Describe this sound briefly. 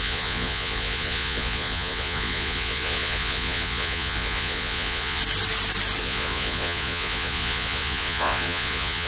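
Ground spice paste and water cooking in a wok: a steady sizzling hiss that slowly grows quieter.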